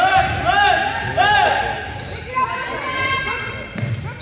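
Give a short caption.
Basketball bouncing on a hardwood gym floor among echoing players' and spectators' voices.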